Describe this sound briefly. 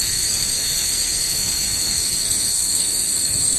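Steady, high-pitched chorus of summer-evening insects, an unbroken shrill trilling that holds level throughout.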